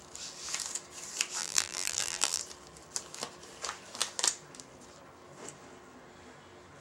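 Latex-gloved fingertips scratching and rubbing on a textured fabric cushion: a run of scratchy rustles and sharp clicks for the first four and a half seconds, then a single tick near six seconds.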